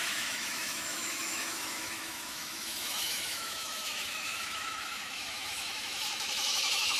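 Scale RC crawler trucks driving over a dirt trail, their small electric motors and gears whining, with faint shifting pitch in the middle and getting louder near the end as a truck comes close.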